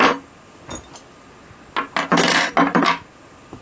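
Small metal hand tools (a cross wrench, a T-handle wrench and a flat spanner) set down and clattering on a wooden tabletop. There is a short clatter at the start and a longer one about one and a half seconds in.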